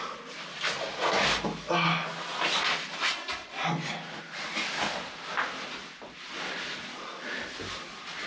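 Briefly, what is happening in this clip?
Scuffing and scraping of shoes and clothing on gritty concrete and rubble, with scattered knocks, as a person climbs down through a round hole in a concrete bunker floor.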